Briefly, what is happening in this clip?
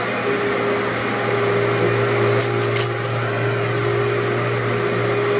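Commercial upright vacuum cleaner running steadily as it is pushed back and forth over carpet, pulling dry soil out, with a constant low motor hum and a steady higher whine.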